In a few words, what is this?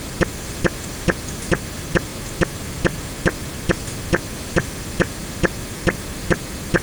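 ticking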